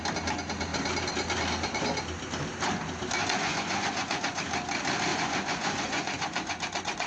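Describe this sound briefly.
Hydraulic breaker on a Cat 320D2 excavator hammering rock in rapid, steady blows over the running excavator engine.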